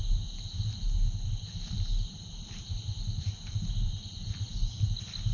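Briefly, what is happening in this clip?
Steady insect chorus, several shrill high tones held together without a break.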